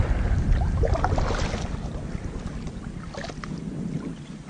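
Kayak paddle dipping and dripping water in small splashes, with wind noise on the microphone that dies down about two seconds in.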